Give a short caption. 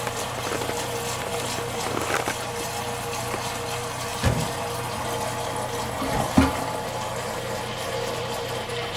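Toilet cistern refilling: water hissing steadily through the fill valve into the tank, with a faint steady whine through the first two-thirds and a few knocks from hands working the parts inside the tank.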